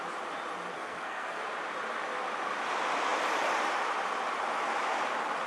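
Bristol VRT double-decker bus in Southdown livery driving slowly past close by. Its engine and road noise make a steady sound that grows louder about halfway through as it draws level.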